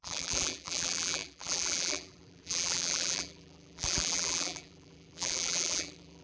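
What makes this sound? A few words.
impact wrench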